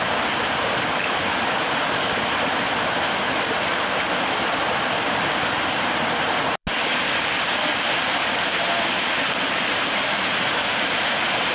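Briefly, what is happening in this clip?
A river flowing steadily close by, a constant rushing water sound.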